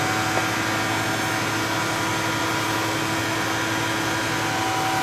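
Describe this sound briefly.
AC TIG welding arc from a Miller Dynasty 350 on aluminum pipe, a steady buzzing hiss with a constant pitch while the root pass is laid.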